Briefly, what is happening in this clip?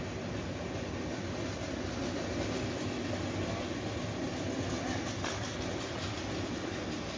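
Coaches of the 22208 AC Superfast Express passing at speed.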